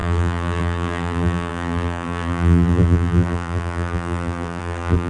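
Steady rushing noise of a bicycle rolling on wet asphalt, with wind on the microphone and a low rumble. A few soft low knocks come about two and a half to four seconds in.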